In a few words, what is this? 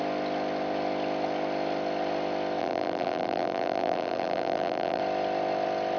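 coffee machine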